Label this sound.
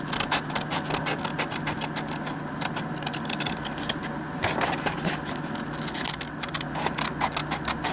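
scissors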